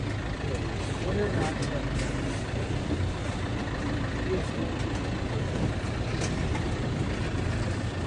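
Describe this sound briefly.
Safari bus engine running steadily with a low rumble, heard from inside the bus cabin, with passengers' voices now and then.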